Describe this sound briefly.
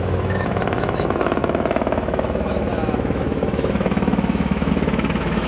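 A helicopter flying low overhead, its rotor beating steadily and loudly, with indistinct voices of people around.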